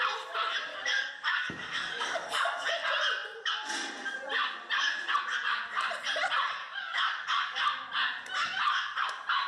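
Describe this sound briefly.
Two pinschers, a puppy and a larger dog, barking and yapping angrily at each other in rapid, overlapping volleys.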